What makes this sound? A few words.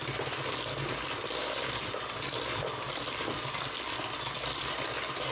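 hand mixer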